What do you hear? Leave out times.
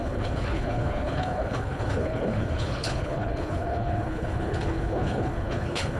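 Interior sound of a 257 series limited-express electric train in motion: low rumble of wheels on rails with an electric motor whine that climbs slowly in pitch as the train gathers speed. Scattered sharp clicks and knocks.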